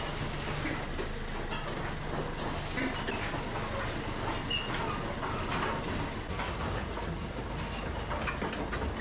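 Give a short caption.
Excavator running and travelling on its tracks: a steady engine drone under irregular clatter and clanking from the tracks and undercarriage.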